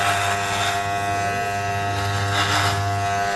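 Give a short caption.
Cordless electric hair clipper running with a steady hum while it cuts hair at the back of a man's neck.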